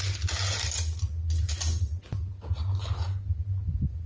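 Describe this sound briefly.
Hands handling small plastic cases and a fabric watermelon-shaped pouch on a table: scattered taps, clicks and crinkly rustling.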